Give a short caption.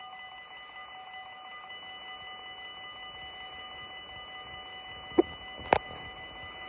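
Dutch level-crossing warning bell ringing continuously, a steady ringing tone at several pitches at once.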